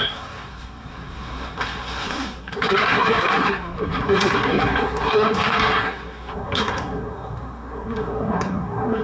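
Steel floor jack being rolled across the concrete garage floor and positioned under the car, its wheels giving a rolling rumble for a few seconds, followed by scattered metal clicks and knocks as the jack and its handle are set in place.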